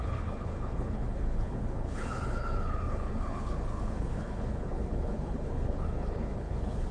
Am Stadtpark, Schkeuditz, Deutschland - Villa Musenkuss
Soundfieldrecording aus dem Garten des soziokulturellen Zentrums "Villa Musenkuss" in Schkeuditz. Aufgenommen während eines Workshops zur Klangölologie am Nachmittag des 22.2.2018 mit Annabell, Marlen und Talitha. Zoom H4N + Røde NT5.